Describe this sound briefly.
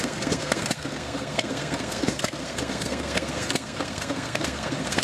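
Small antique stationary gasoline engine running steadily, with repeated sharp exhaust beats over its continuous mechanical clatter.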